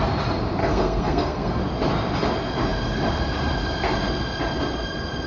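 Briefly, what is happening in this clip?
PATH subway train running into an underground station alongside the platform, with wheels clicking over rail joints.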